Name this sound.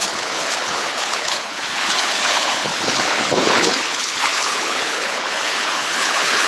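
waves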